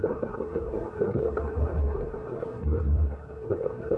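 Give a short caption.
Muffled underwater sound picked up through a waterproof camera housing.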